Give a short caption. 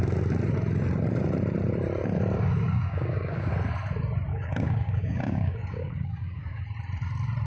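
A small single-cylinder trail motorcycle engine pulling under load, its revs rising and falling.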